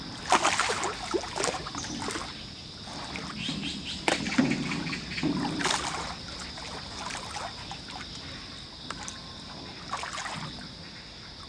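Water sloshing and lapping against a small metal rowboat as a person shifts his weight in it, with a few sharp knocks from the boat, loudest in the first half.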